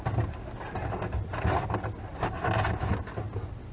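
Work-handling noise: a few short scrapes and knocks, spaced irregularly, from hands and tools against the wooden deck frame.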